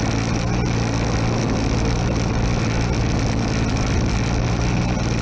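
RC model aircraft's engine running steadily on the ground, a constant even drone with no change in speed.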